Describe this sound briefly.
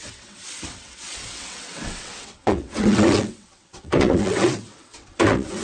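Sawdust being worked over a wooden plank floor in a small log shed.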